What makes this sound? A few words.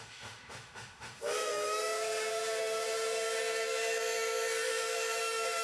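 steam locomotive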